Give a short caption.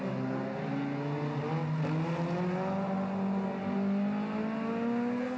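Several 1600 cc autocross cars racing on a dirt track, their engines revving, with the pitch rising and falling over and over as they accelerate and lift through the corners.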